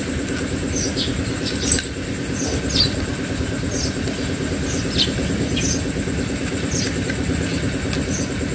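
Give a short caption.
A steady low machine hum runs throughout.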